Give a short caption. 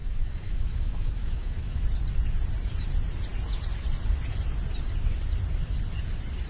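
Rural outdoor ambience picked up by a stereo pair of Sennheiser MKH 8040 microphones without wind protection: a fluctuating low wind rumble on the microphones, a steady high-pitched hum, and a few faint bird chirps.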